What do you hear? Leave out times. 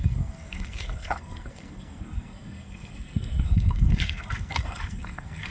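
Water trickling and splashing off a wet cast net as it is hauled out of a shallow pond and gathered by hand.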